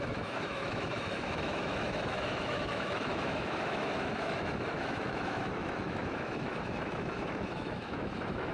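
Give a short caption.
Go-kart engines running under load, heard from onboard a kart racing in a pack of other karts.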